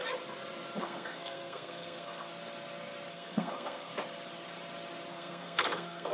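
Pine boards handled and set down on pipe clamps, giving a few light wooden knocks and one sharper knock about five and a half seconds in, over a steady machine-like hum.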